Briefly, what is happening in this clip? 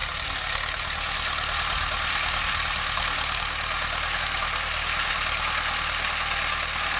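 Vladimir T-28 tractor with a T-40 diesel engine running steadily under load while pulling a GVK-6 hay tedder.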